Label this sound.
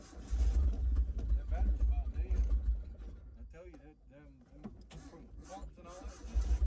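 truck engine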